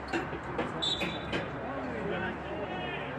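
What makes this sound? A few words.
football match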